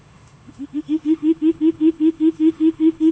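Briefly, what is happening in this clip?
Greater coucal calling.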